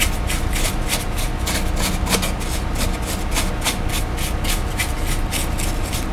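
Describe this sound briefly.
Small paintbrush scratching and dabbing paint onto a sculpted tree model's rough base: a quick, uneven run of short bristle strokes close to the microphone, over a faint steady hum.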